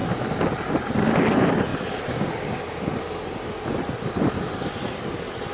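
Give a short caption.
Wind buffeting the microphone over a steady low rumble.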